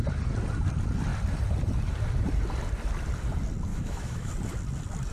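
Steady heavy wind buffeting the microphone, a loud low rumble, with the wash of water around it.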